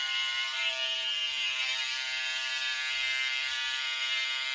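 Electric hair clippers running with a steady buzz while they are worked over the hair above the ear.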